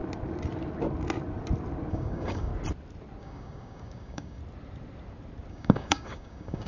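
Wood fire burning in a homemade rocket stove. A steady rushing of the flames for about three and a half seconds, then a sudden drop to a quieter hiss. A few sharp crackles and pops follow, mostly near the end.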